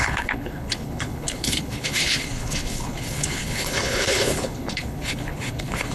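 Eating sounds from a pork backbone from bone hangover soup: scattered small clicks and taps of chopsticks and bone against a plate, with chewing as the meat is gnawed off the bone.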